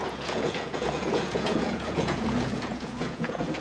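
Horse-drawn wooden cart rolling along a paved street, with a steady clatter of hooves and wheels made up of many small knocks.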